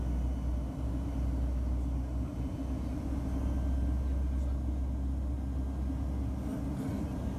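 Airliner cabin noise in flight: a steady, loud rumble of engines and airflow heard from inside the cabin.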